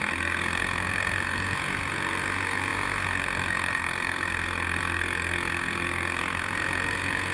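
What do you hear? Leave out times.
Racing kart's single-cylinder four-stroke clone engine running hard, heard from onboard. Its pitch rises and falls with the throttle through the corners.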